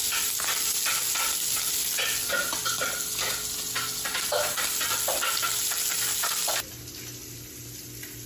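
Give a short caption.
Hot oil sizzling and crackling in a frying pan on the stove.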